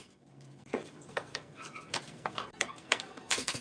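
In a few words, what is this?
miter saw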